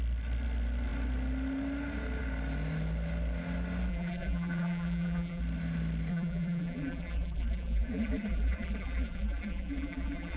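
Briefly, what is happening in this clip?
Hobby stock race car's engine heard from inside the cockpit, running hard at racing speed, its pitch rising and falling several times as the driver gets on and off the throttle, over a heavy steady low rumble.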